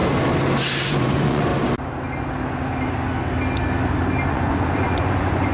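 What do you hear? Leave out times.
Metra commuter train at the station: a steady rumble of the locomotive and rolling cars under a low hum.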